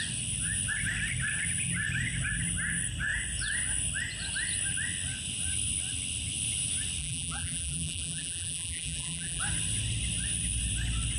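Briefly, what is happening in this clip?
Evening chorus of insects and small animals: a steady high-pitched insect drone.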